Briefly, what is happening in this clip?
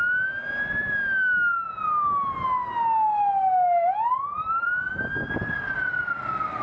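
Siren of a MAN TGM 13.290 fire engine wailing on an emergency run.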